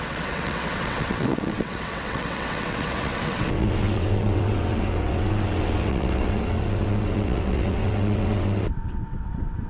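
Wind and rustling of dive gear on deck, then, after a cut, a boat engine droning steadily with a deep hum; near the end it cuts off abruptly to quieter sea-air noise with a faint steady tone.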